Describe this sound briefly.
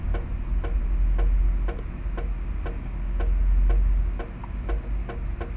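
Snare-drum sticking exercise played back by notation software: an even, unbroken run of ticking strokes in steady time.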